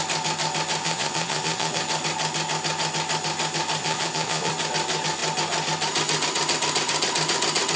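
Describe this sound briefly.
CNY E900 computerized embroidery machine stitching a design.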